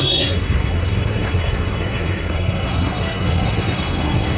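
A vehicle horn honks once, briefly, just after the start. It is one short flat note, over the steady low rumble of stalled road traffic.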